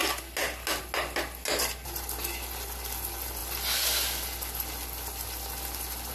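A spatula knocking and scraping against a kadai in a quick run of strikes while a thick green masala paste is stirred, then the paste sizzling softly as it fries, left alone.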